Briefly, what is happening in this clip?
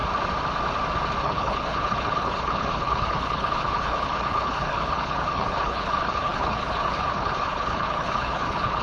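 Boat's inboard engine idling steadily, with a constant high whine over the engine note.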